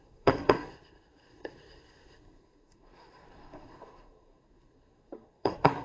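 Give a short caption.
A ceramic espresso cup and a stainless steel milk pitcher being handled and knocked against a countertop.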